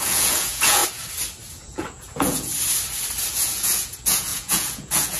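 Aluminum foil rustling and crinkling as sheets are pulled from the box and laid over the grill, with a few sharper crackles in between.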